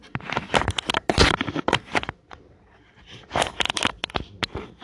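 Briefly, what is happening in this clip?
Phone handling noise: irregular clicks, knocks and rubbing as the phone is moved about and a hand covers it.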